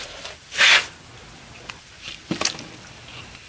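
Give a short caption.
Plastic scoop digging into a bag of top coat plaster powder and tipping it into a bucket of water: a series of separate rustling, scraping swishes.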